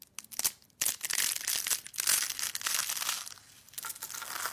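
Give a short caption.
Dry, vintage coloured soap being crushed and crumbled, giving crisp crackling crunches in irregular bursts with a few short pauses.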